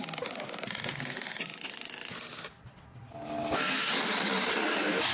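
A carving tool scraping wood in quick rapid strokes, then, after a brief drop, an electric drill spinning a wooden wheel blank while a blade cuts into the turning wood, a steady rough whirring.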